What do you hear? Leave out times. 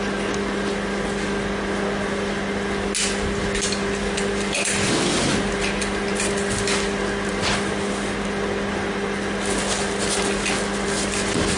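A cardboard parcel being handled and cut open with a utility knife: scattered clicks and knocks.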